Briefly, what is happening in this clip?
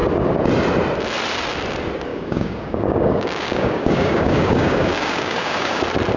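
Aerial fireworks going off in quick succession.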